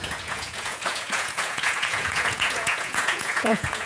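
Audience applauding, a dense steady patter of many hands clapping, with a few words of talk coming through near the end.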